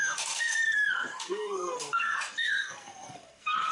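Eight-week-old Belgian Malinois puppy yelping and whining, a run of high calls that drop sharply in pitch, with a few sharp clicks between them.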